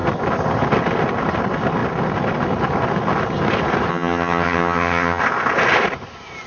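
Wind rumbling and buffeting on the microphone, with a brighter rushing noise building near the end that cuts off suddenly.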